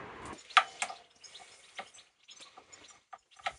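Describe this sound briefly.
Hand tools clicking and clanking on metal as a motorcycle's indicators and front wheel fittings are unbolted with a ratchet and spanners.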